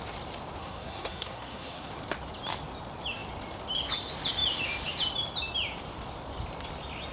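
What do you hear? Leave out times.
Small songbirds chirping and singing, with rustling and a few sharp clicks as a carp weigh sling and unhooking mat are handled and unfolded.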